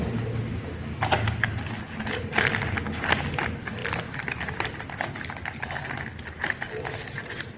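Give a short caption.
Thin plastic seedling bags and cups crinkling and rustling under the hands, with many small irregular clicks and taps, while lettuce seedlings are transplanted into soil.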